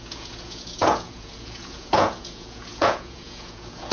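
Meatloaf mixture of ground beef and oatmeal being mixed by hand in a mixing bowl, with five short, sharp handling sounds about a second apart.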